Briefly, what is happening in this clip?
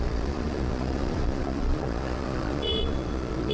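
City street traffic running under a steady low rumble of wind on the microphone.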